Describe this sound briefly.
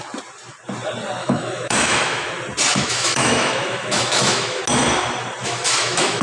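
Hammer tapping on a metal driver tube set over the upper pulley of a Toyota RAV4 CVT during assembly.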